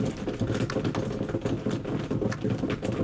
berlin, friedelstraße: hinterhof - the city, the country & me: backyard
melt water dripping from the roof
the city, the country & me: january 28, 2013